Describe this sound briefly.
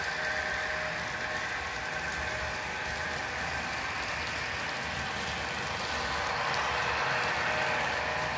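Model trains running along layout track: a steady whirr of small electric motors and wheels rolling on the rails.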